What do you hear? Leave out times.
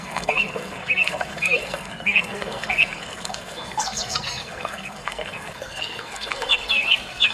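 Small songbirds calling in runs of short, sharp chirps repeated several times in a row, over a steady trickle of flowing water.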